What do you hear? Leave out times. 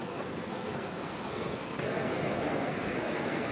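Shallow rocky stream rushing and splashing over boulders in small rapids: a steady wash of water that steps a little louder or softer several times.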